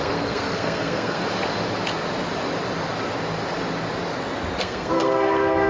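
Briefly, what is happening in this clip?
Steady outdoor street noise.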